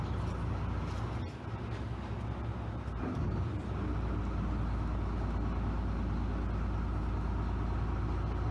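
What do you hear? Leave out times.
Lobster boat's inboard diesel engine running at low speed while docking.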